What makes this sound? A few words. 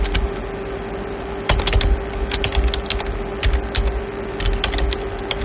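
keyboard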